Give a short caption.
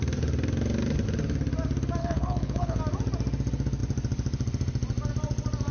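Honda Twister's single-cylinder four-stroke engine, bored out to 288 cc with a 3 mm oversize piston, high compression for ethanol and a high-overlap cam, running through an aftermarket 969 exhaust. It runs loud and steady, with small changes in revs.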